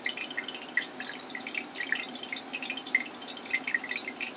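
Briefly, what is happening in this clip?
Water dripping and trickling in a dense, steady patter of small drips, with a faint steady hum underneath.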